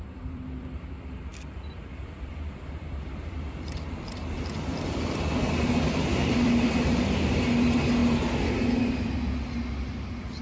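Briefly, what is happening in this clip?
V/Line VLocity diesel railcar set passing on the near track.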